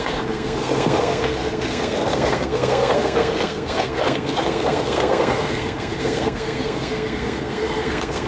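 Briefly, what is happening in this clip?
Sponge-tipped acrylic ink marker rubbing and scraping across a canvas textured with modeling paste, in short irregular strokes with a few sharper taps. A steady low hum runs underneath.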